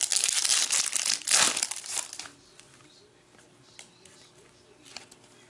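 Foil wrapper of a 2020 Panini Select soccer card pack torn open and crinkled by hand for about two and a half seconds, then a few faint ticks and rustles as the cards are handled.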